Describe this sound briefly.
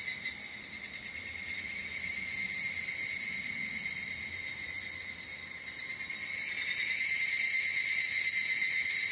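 Higurashi evening cicadas (Tanna japonensis) singing: ringing, high calls that swell and fade in waves.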